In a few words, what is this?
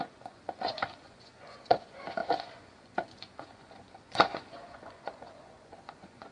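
wire handling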